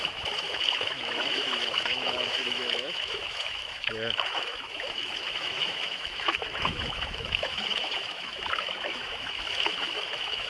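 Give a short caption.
Choppy water lapping and splashing against the hull of a 10-foot kayak as it is paddled across open water, with frequent small splashes over a steady high hiss.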